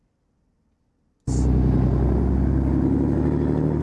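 After near silence, a motor vehicle's engine suddenly comes in about one and a half seconds in: a loud, steady low rumble of street traffic close to the recording phone.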